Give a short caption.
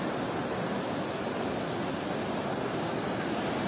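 A wide river waterfall running high with rain-swollen, foamy water, pouring over the drop in a steady, loud rush.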